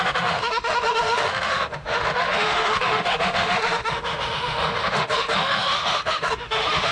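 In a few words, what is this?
goose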